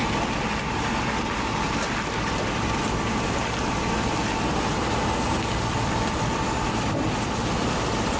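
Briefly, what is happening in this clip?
Heavy-haul truck and many-axle modular trailer moving slowly past, a steady engine and rolling noise.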